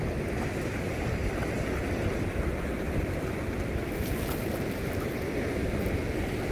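Wind buffeting a phone microphone over a steady wash of distant surf.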